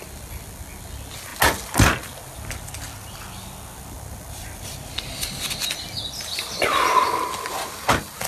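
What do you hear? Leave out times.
Scattered sharp clicks and knocks, about a dozen spread out, from a card-break briefcase and the box inside it being handled and opened.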